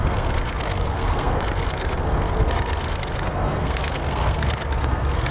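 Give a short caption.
Many camera shutters clicking in rapid, overlapping bursts as press photographers shoot, over a steady low rumble of wind on the microphone and outdoor noise.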